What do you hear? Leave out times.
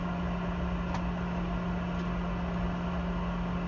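Steady cabin drone inside a Boeing 717-200 taxiing, its rear-mounted jet engines at idle, with a strong low hum that holds at one pitch. A few faint clicks come through now and then.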